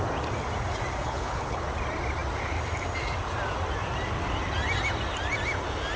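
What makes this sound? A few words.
outdoor ambience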